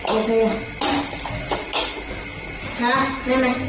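Gas hob control knob clicking as it is turned, three sharp clicks about a second apart, the middle one followed by half a second of rapid ticking from the battery-powered pulse igniter. The igniter is sparking again now that the rat-chewed switch wire has been rejoined.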